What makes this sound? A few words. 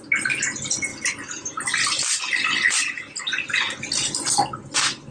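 pouring water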